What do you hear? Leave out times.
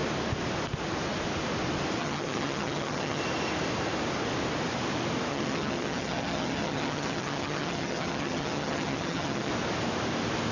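Flood-swollen river rushing through rapids: a steady, dense rush of turbulent water with no let-up.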